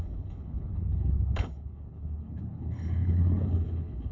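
Keikyu 2100-series electric train standing at the platform: a steady low rumble with a couple of light clicks, a sharp bang about one and a half seconds in, then a hiss of air from about two and a half seconds in.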